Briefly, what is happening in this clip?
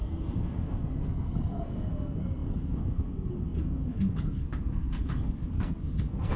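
Siemens Combino tram running on its track with a steady low rumble.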